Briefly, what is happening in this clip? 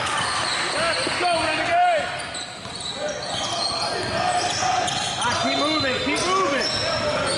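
Basketball bouncing on a hardwood gym floor as players dribble, with spectators' voices talking and calling out throughout, echoing in a large gym.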